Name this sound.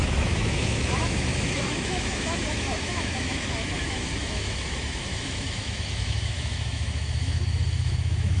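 car engine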